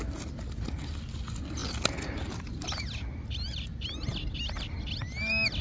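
Small birds chirping: a run of short rising-and-falling calls starting about three seconds in, the last one longer, with one sharp click about two seconds in.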